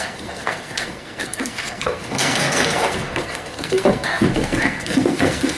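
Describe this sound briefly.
Two puppies playing together, making short whines and yips, with their claws clicking and scrabbling on a tile floor.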